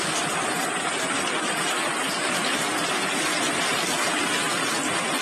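Light rain falling: a faint, steady hiss with scattered ticks of single drops.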